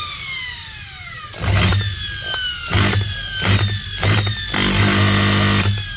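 Electric drill wired in series with a washing machine's brushed motor, its trigger squeezed in about six short bursts, each a buzzing hum, the longest lasting about a second; between bursts a whine falls in pitch as the spinning winds down. The washing-machine motor has a burnt, partly short-circuited winding, as the owner judges it.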